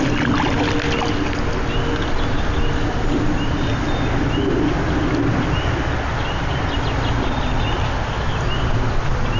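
Outdoor creekside ambience: wind buffeting the microphone as a low rumble that rises and falls, with a small bird's short, high chirp repeated every half second or so.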